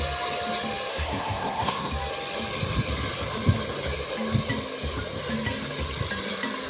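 Wooden spatula stirring and scraping around an aluminium pot of boiling stew, with three short knocks against the pot in the middle.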